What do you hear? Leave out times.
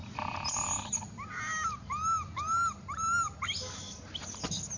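Baby long-tailed macaque crying for milk.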